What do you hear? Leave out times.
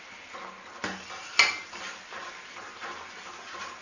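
A spoon stirring sugar syrup in a stainless-steel pot, scraping round the inside and now and then striking the side with several sharp clinks.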